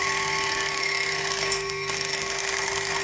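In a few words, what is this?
cymbal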